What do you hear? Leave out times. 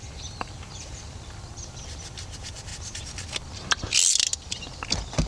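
Rubbing and rustling as gloves are pulled on and handled.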